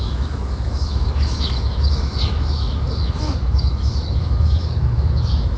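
Small birds chirping: short, high, falling notes repeating a couple of times a second, over a steady low rumble.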